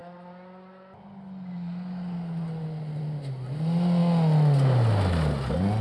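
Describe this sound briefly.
Rally cars passing one after another at speed, each engine revving up and dropping back through gear changes.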